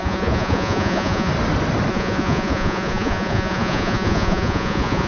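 Surf breaking and washing over shoreline rocks, a steady loud rush of water.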